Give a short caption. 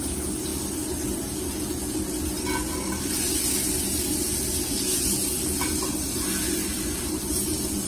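Steak searing in a hot skillet, sizzling steadily over a constant low hum.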